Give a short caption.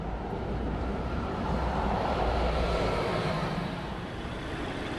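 Street traffic: a steady rumble of road noise.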